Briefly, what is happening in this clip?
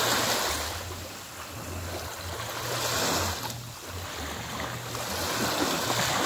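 Small waves breaking gently and washing up a sandy, pebbly shore.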